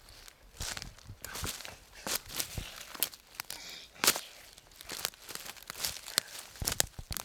Thorncombe Woods, Dorset, UK - Crunchy footsteps
Children from Dorset Forest School walk through the woods pretending they are animals and record their footsteps on the leaves and twigs along the path.
Sounds in Nature workshop run by Gabrielle Fry. Recorded using an H4N Zoom recorder and Rode NTG2 microphone.
Dorchester, Dorset, UK, 6 August 2015, 12:00